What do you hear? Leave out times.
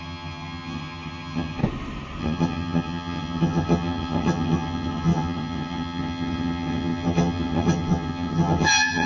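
DART electric train pulling away: a low hum and an electric whine that rises in pitch as it gets moving.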